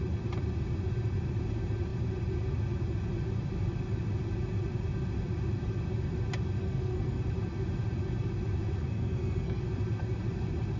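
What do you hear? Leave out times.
Steady roar of an airliner's engines and rushing air, heard from inside the passenger cabin during the climb after takeoff, with a few faint ticks.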